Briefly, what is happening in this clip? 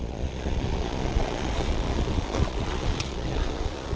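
Loud, steady rush of high water pouring from an open dam's outlet and churning below it, with wind buffeting the microphone.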